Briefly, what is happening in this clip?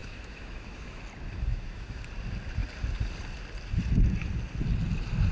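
Choppy sea water sloshing and slapping against a sea kayak's hull, with irregular low thumps, and wind on the microphone.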